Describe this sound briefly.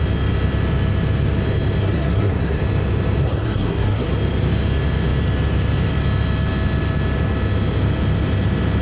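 Eurocopter AS350B3 Ecureuil helicopter in cruise flight, heard from inside the cabin: the main rotor and single turboshaft engine make a loud, steady, heavy rumble, with faint steady whining tones above it.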